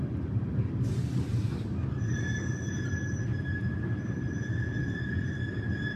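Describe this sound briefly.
Freight train of red wagons rolling over a rail bridge with a steady rumble.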